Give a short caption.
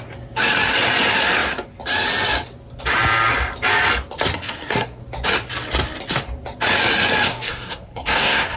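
Electric motors and plastic gear trains of the remote-controlled Happy Build YC-22012 brick-built heavy forklift whirring in many short stop-start bursts, with gear rattle, as it is driven and worked by remote control.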